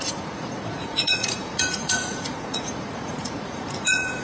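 Metal spoon clinking against a ceramic plate while eating: a handful of sharp clinks, each ringing briefly, two close together about a second in, two more around two seconds, and another pair near the end.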